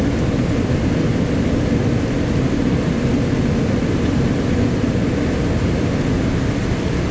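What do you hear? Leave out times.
Steady rushing cabin noise inside a jet airliner on its descent toward landing.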